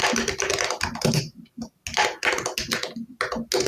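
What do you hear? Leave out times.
Typing on a computer keyboard: runs of quick keystrokes broken by a few short pauses.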